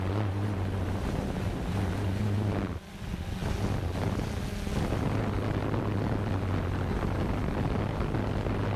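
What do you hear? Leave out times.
Camera drone's motors and propellers humming steadily, loud and close on the onboard microphone.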